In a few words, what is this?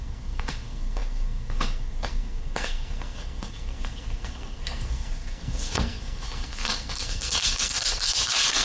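card pack wrapper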